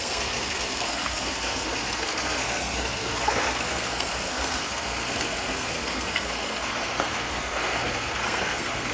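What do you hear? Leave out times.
Shallow rocky stream running steadily, a continuous rush of water.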